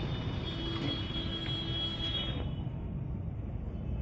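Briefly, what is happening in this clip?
Road traffic rumbling, with motorcycles passing.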